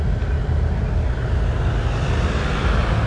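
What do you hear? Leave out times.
Steady low rumble of wind and rolling road noise on a moving action camera's microphone.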